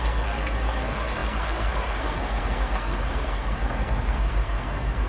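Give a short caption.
Running shower water: a steady hiss of spraying water over a low hum.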